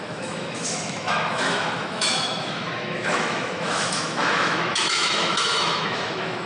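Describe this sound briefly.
Metal gym equipment clanking.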